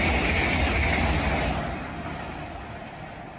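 LNER Azuma high-speed train passing, a loud, even rush of wheel and air noise from its rear coaches that fades away over the last couple of seconds as the train recedes down the line.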